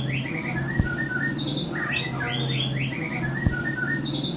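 A small songbird singing a short phrase of quick, high chirps, repeated about every two and a half seconds, over a low steady hum. Two sharp knocks, about a second in and again near the end.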